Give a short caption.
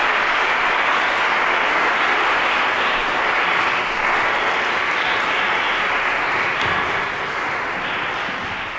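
Audience applause.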